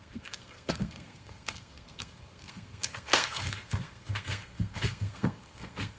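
Cooked sticky rice being shaken and knocked out of a woven sticky-rice steaming basket into a glass bowl: a string of soft, irregular taps and rustles, with one louder knock a little under three and a half seconds in.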